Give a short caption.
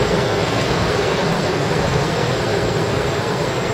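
Steady outdoor background noise, an even hiss with a thin, faint high whine held above it.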